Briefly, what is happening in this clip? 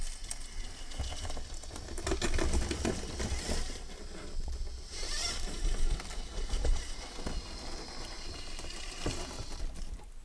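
Traxxas TRX-4M micro RC rock crawler climbing foam rocks.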